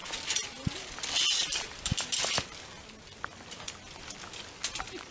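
Metal clicks and clinks of a zipline trolley and carabiners being clipped onto the cable, with brief rustling of a plastic rain poncho. The clicks come mostly in the first two seconds or so and thin out after about three seconds.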